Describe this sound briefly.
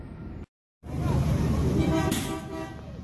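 Distant emergency siren wailing up and down over a steady rumble of city noise.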